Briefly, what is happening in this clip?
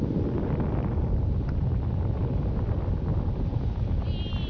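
Heavy wind buffeting the microphone as a parasail is towed low and fast over the sea, with the rush of wake water just below.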